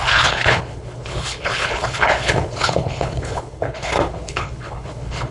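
Paper pages of a picture book being handled and turned: a run of rustles and crinkles that dies down about four seconds in.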